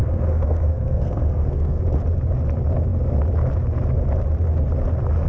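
Wind buffeting the microphone of an action camera on a moving fat bike, a loud steady low rumble, with the fat tyres crunching over a gravel track and small rattles and clicks. It cuts off suddenly near the end.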